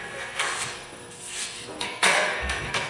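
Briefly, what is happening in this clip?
Metal clanks and clinks of a hoist chain and the L48 350 V8 engine with its transmission being lifted out of the engine bay on an engine hoist: several sharp knocks, each ringing briefly, among lighter rattles.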